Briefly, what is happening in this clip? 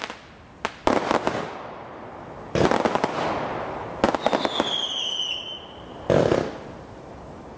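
Black Panther 'Beach Bangers' 296-shot firework cake firing shot after shot, each launch and burst sounding as a sharp report.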